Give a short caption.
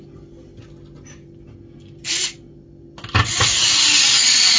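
Electric precision screwdriver whirring as it drives small screws into a console fan housing.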